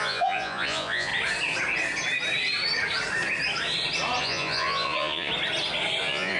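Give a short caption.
White-rumped shama singing amid a dense chorus of other songbirds, many overlapping whistles and trills at once with no break.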